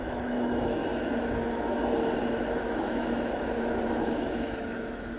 Soundscapes > Urban
Passing Tram 19
tram, field-recording, outside, street, trolley, urban, city, traffic